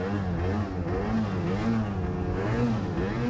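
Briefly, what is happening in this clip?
Arctic Cat M8000 snowmobile's two-stroke engine under load in deep powder.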